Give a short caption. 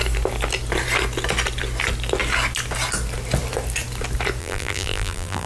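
Close-miked eating: biting and chewing a steamed chicken momo, with many small mouth clicks.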